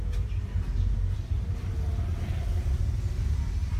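A Toyota car's engine and road rumble heard from inside the cabin while it drives slowly, a steady low rumble with a faint hum above it.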